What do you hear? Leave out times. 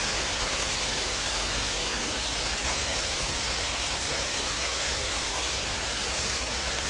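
Light rain falling on the leaves of a tree canopy, a steady even hiss.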